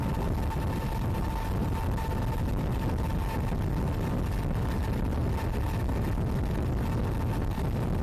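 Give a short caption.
Steady aircraft cabin noise: the engines' even, low-heavy drone with a constant thin whine above it, heard from inside the plane.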